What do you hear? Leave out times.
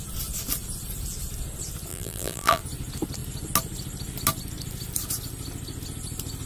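A large steel knife chopping raw chicken into pieces on a wooden log.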